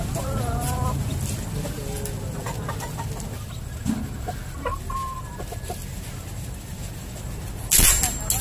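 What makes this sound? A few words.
air rifle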